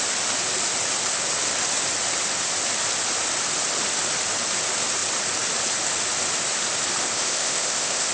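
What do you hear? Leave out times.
Clear mountain stream rushing over mossy boulders in small cascades: a steady, even rush of water.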